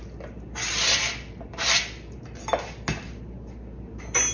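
Chopped spinach scraped off a flexible plastic cutting mat into a glass bowl: two brief scraping swishes, followed by a few light knocks and clinks of dishes and utensils on the counter.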